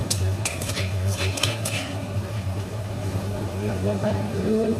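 A steel spoon clinking against metal cookware: a handful of quick, sharp clinks from about a half to two seconds in, over a steady low hum.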